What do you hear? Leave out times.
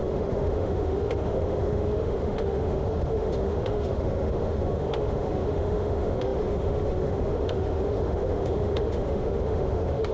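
Car engine running steadily.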